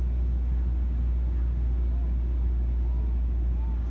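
Steady low rumble inside the cabin of an Embraer E195 jet airliner in descent: its CF34-10E turbofan engines and the airflow, heard from a window seat beside the wing. The rumble dips briefly near the end.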